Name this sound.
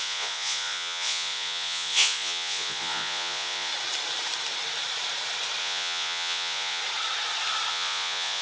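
ambience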